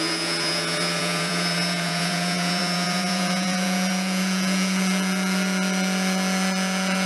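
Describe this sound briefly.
Luftwaffe Umformer Ln 27381, a rotary converter, restored and running again after cleaning and repair.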